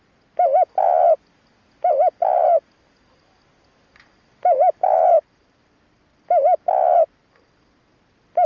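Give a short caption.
Spotted dove cooing.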